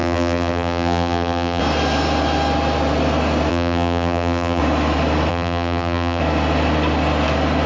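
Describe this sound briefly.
Bobcat MT100 mini skid steer's engine running steadily under work, with a higher whine that comes and goes over it.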